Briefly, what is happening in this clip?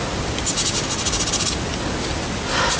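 A thin wooden model-kit part being sanded by hand, several short bursts of quick back-and-forth rubbing strokes of sandpaper against the wood to smooth the edges where it was cut from its sheet.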